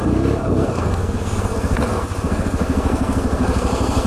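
ATV engine revving up and down briefly, then running at low revs with a fast, even chugging pulse as it pulls up a steep, rocky slope. A single sharp knock sounds about two seconds in.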